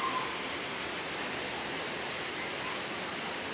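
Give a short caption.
Man-made concrete waterfall pouring into its pool: a loud, steady rush of falling water.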